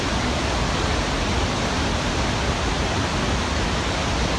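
Whitewater rapids of the Tallulah River rushing steadily, an even, unbroken water noise.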